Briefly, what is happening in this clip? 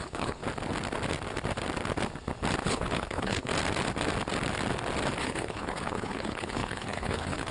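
Wind rushing over a helmet-mounted camera's microphone on a motorcycle at road speed, a loud noisy rush that swells and eases, with a few brief sudden drops.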